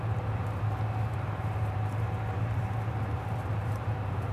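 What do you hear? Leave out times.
Fendt Ideal 7T combine harvester running steadily, heard from inside its cab: a constant low drone with a faint steady whine above it.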